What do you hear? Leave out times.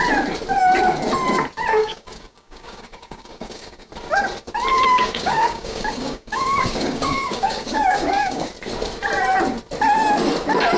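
A litter of Jack Russell Terrier puppies whining and yipping in short high calls throughout.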